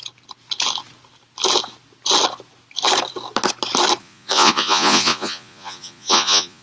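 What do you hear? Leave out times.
Hand-handling noise from a rope dog leash and collar: a few small clicks of a metal clip or ring.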